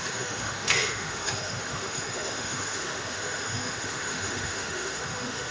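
Plastic front cover of a Mitsubishi Electric split AC indoor unit being fitted onto the unit: two sharp plastic clicks about a second apart, the second the louder, over a steady background hiss.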